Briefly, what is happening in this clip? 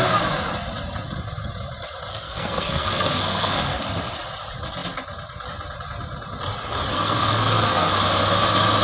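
Kubota M6040SU tractor's diesel engine running while plowing, its pitch stepping up and down.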